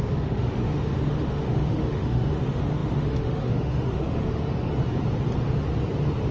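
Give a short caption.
Steady cabin noise on the flight deck of a Boeing 767 descending on approach: an even low rumble with a rush of air over it.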